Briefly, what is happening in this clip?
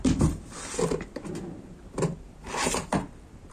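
Kittens scrabbling at a cardboard box and carpet.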